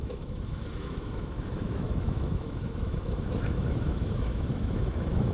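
Motorcycle running at a steady riding speed, heard from the rider's seat as a continuous low rumble of engine and wind.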